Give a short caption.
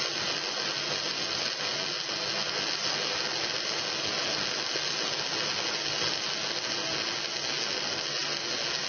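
MIG (gas metal arc) welding arc running steadily, a continuous hiss that does not break.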